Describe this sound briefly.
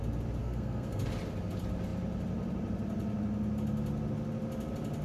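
Mercedes-Benz Citaro single-deck bus heard from inside the saloon.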